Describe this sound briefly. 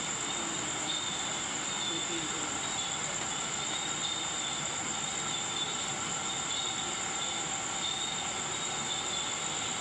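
Steady, high-pitched chorus of night insects, several unchanging tones over a hiss, with faint distant voices underneath.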